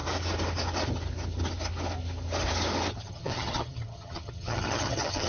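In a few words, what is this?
rubbing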